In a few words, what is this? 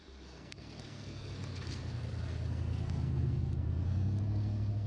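pickup truck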